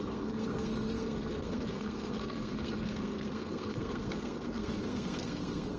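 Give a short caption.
Wind rushing over the microphone of a moving Veteran Sherman S electric unicycle, with the hub motor's steady hum and tyre rumble underneath and a few faint ticks from bumps.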